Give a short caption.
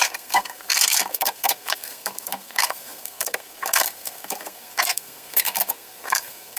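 Steel hand tools (pliers, tin snips, screwdrivers, scissors) clicking and clinking one after another as they are set onto an aluminium-covered magnetic tool strip and knock against each other. The clicks come thick and fast for most of the time.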